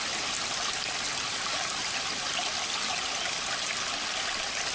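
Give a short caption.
Small rocky forest stream trickling over stones: a soft, steady rush of running water flecked with tiny splashes.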